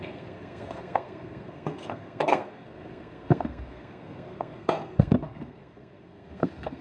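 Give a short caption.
Kitchen utensils and containers knocking and clinking on a countertop.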